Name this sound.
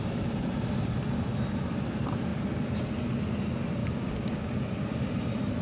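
forage harvester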